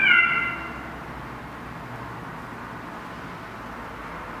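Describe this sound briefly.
Short high-pitched calls played back from small speakers as they are touched.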